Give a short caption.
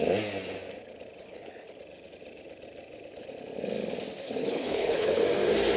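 A vehicle engine revs in two short rising-and-falling bursts.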